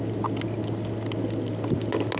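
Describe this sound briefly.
Small clicks, taps and scratches of an Asus Zenbook's lid, hinge bolts and plastic hinge cover being handled and pressed into place, with a few longer stretches of scraping. A steady low hum runs underneath.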